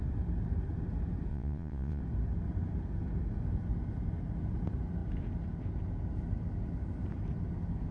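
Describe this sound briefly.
Steady low rumble of a car on the move: road and engine noise at an even level.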